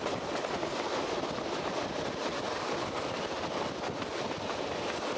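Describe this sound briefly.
Passenger train rolling at speed, heard from the open side of a moving coach: wheels running over the rails with a clickety-clack and a steady rush of running noise.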